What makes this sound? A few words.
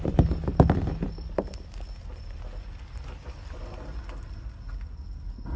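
car tyre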